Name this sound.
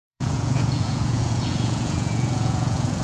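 ambient noise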